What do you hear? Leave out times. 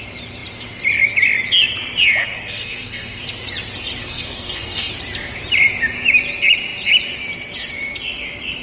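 Small birds chirping in busy bursts of quick high twitters, with quieter stretches of scattered calls between.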